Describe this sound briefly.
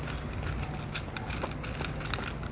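A pet eating dry kibble fast: a rapid, irregular run of crisp crunches from the food being chewed and the tray being nosed, over a steady low hum.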